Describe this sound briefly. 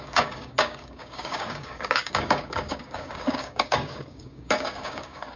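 Thin, crisp baked sheets of tapioca-starch cracker being snapped and crumpled by hand in a baking tray.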